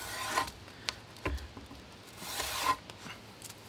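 Drawknife blade scraping bark off a tulip poplar pole in two strokes, one at the start and one about two and a half seconds in, with a light knock between them.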